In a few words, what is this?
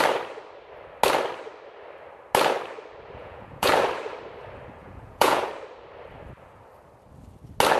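pistol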